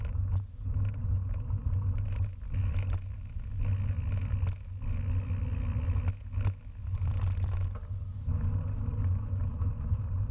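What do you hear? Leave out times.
A mountain bike rolling along a gravel forestry road, heard through the rider's camera microphone: a steady low rumble of tyres and wind, broken by scattered knocks and rattles as the bike goes over bumps, with a few sharp clicks.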